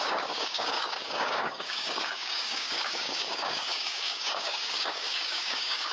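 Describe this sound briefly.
Hailstorm heard through a Nest security camera's microphone: a steady rush of falling hail and rain with many sharp hailstone clicks and impacts.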